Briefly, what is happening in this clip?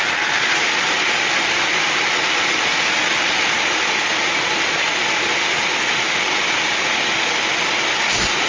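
Vacuum cleaner running with a steady whooshing noise, with a few brief light knocks.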